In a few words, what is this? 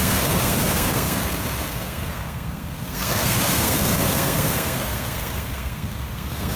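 lake waves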